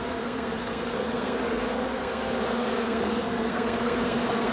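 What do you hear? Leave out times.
Swarm of bees buzzing steadily, a droning hum that grows slightly louder over the course of the sound.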